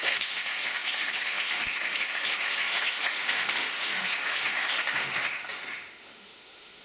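Audience applauding, starting suddenly and dying away about five and a half seconds in.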